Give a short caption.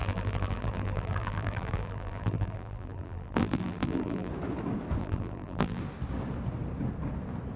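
Castillo fireworks display by Pirotecnia Martí: a continuous rumble of launches and bursts with dozens of sharp shell bangs, coming in quick clusters with short lulls between them, each bang trailing off in an echo.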